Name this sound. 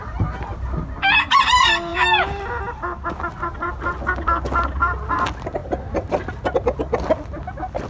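chicken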